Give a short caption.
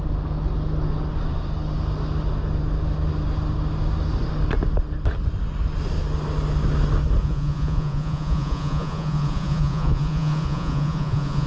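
A fishing boat's engine running steadily under way, a constant low hum, with wind buffeting the microphone and water noise.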